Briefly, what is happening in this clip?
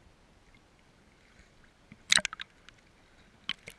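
Water sloshing and gurgling around a camera moving at and just below the surface, muffled, with scattered sharp clicks and knocks and two louder stretches of churning water.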